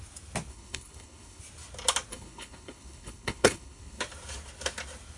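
A few faint, scattered clicks and light taps of small parts being handled as a clock's hour hand is pressed onto the shaft of a quartz movement.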